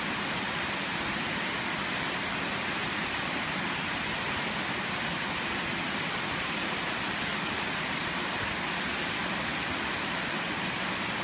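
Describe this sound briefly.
Waterfall crashing into a plunge pool: a steady, unbroken rush of falling water.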